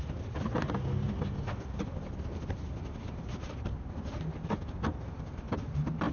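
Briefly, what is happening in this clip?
A cloth rag wiping and scrubbing the grimy plastic top of a car's in-tank fuel pump, with scattered light knocks and clicks of hand and rag against the pump housing, over a low steady hum.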